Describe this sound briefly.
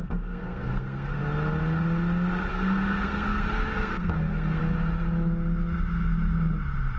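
2014 VW GTI Mk6's turbocharged 2.0-litre four-cylinder heard at the tailpipe through a Borla exhaust. It idles steadily.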